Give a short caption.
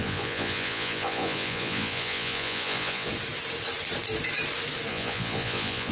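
Eggplant slices sizzling on a hot, ridged grill pan, with scattered clicks and scrapes of a metal fork turning them against the pan.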